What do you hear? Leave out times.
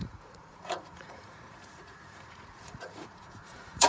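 Knockouts in a sheet-steel meter base enclosure being bent and snapped out by hand and with a small tool: a few sharp, ringing metallic clicks.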